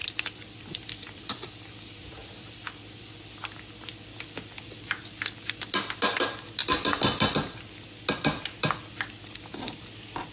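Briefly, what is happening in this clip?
Batter-coated saba banana slices frying in hot oil in a pan.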